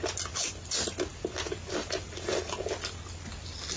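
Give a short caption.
Close-up eating sounds of someone biting and chewing braised beef on the bone: a steady run of wet mouth clicks, smacks and bites.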